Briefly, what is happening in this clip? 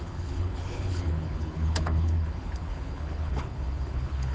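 A motor vehicle's engine running close by: a low steady rumble, with a few light clicks over it.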